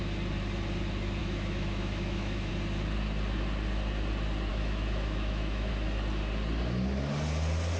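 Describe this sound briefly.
Turbocharged Toyota 1HZ straight-six diesel running on a chassis dyno, heard from inside the cab on a very lean tune. It revs up in three quick rises, holds a steady note.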